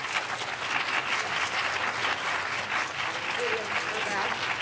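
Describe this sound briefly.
Audience applauding, with a few voices heard over the clapping.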